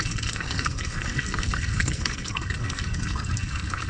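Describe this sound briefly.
Water running and trickling in a small garden stream, a steady splashing rush.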